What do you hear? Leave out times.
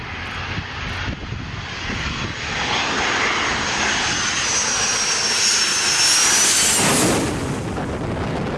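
Boeing 737-200's Pratt & Whitney JT8D turbofan engines on a low approach. The jet noise grows louder as it nears.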